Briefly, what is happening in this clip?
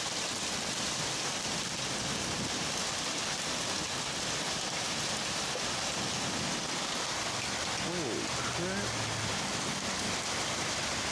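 Hail falling hard on parked cars and pavement: a dense, steady patter of many small hits.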